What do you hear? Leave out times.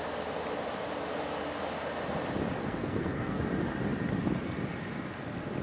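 Wind on the microphone and choppy water lapping at the bank.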